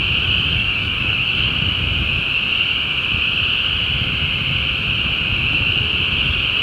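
Steady, unbroken high-pitched insect chorus, with a faint low rumble of wind underneath.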